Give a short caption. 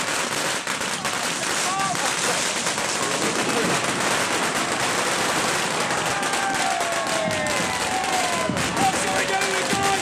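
Firecrackers banging and crackling again and again over the noise of a dense street crowd's voices.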